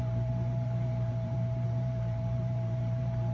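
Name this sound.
equipment hum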